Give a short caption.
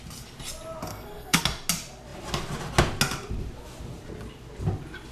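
Metal tongs clanking against a frying pan as greens are turned, a handful of sharp clinks spread unevenly through.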